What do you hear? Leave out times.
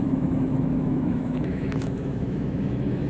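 Car engine and tyre noise heard from inside the cabin while driving: a steady drone with an engine hum that shifts in pitch as the car goes, and a few faint clicks.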